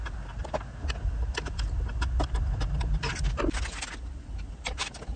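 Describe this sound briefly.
Irregular light clicks, taps and knocks of hand work on a McIntosh MC2205 power amplifier: fingers, tools and small parts against its metal chassis and panels as it is worked on and moved about.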